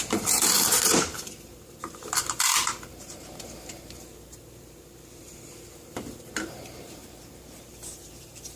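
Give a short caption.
Velcro tearing apart in several short, rasping rips as a plastic toy knife cuts velcro-joined plastic toy food, with light clicks and taps of hard plastic pieces against the counter.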